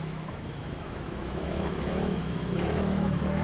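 A motor vehicle's engine running close by, getting louder toward the end as it draws near.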